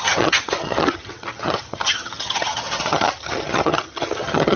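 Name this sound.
ice crunching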